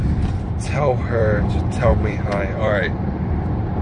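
Steady low rumble of a car cabin, with voices talking over it.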